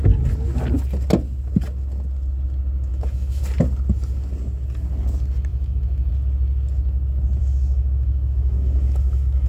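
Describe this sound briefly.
SCT diesel-electric freight locomotives running under load as the intermodal train pulls away, a deep steady rumble.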